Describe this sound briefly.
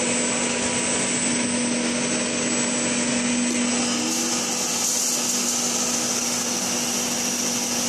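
LDPE blown-film extrusion line running: a steady drone of its electric motors and blowers, with a constant hum and a high whine.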